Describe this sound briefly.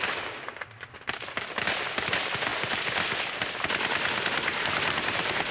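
Sustained automatic gunfire: rapid shots in long continuous bursts.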